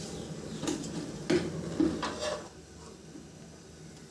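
Gas stove burner flame burning with a steady low rush, with a few sharp metal knocks as an iron wok is set down on the burner's pan supports, the two loudest about half a second apart. The flame noise quietens after about three seconds.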